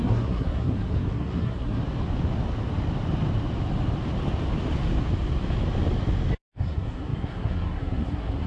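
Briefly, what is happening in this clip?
Wind buffeting the microphone of a camera on a moving motorcycle, a steady heavy rumble with the bike's engine humming faintly underneath.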